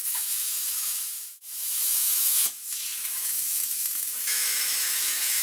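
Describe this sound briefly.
Angle grinder with a disc cutting into steel bar stock.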